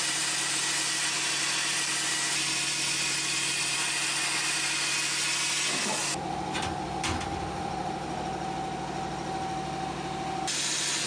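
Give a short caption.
Sandblasting nozzle in a blast cabinet hissing steadily as abrasive is blasted onto a rusty forged steel C-clamp to strip the rust, over a steady hum.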